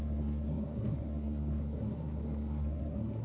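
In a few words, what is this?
engine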